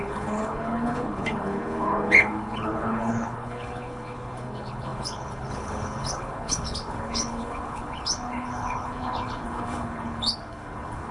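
European bee-eaters giving short chirping calls at irregular intervals, with a louder call about two seconds in and another near the end, over a low steady background.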